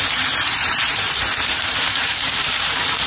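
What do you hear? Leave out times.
Raw chicken liver frying in a hot pan of onions fried in oil and butter, with a steady crackling sizzle.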